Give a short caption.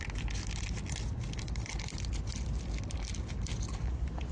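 Cats eating close up: a quick, irregular run of crunching and smacking clicks from chewing food.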